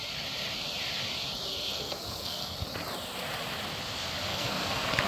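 Small waves washing onto a pebble beach: a steady hiss of surf that swells a little about four and a half seconds in.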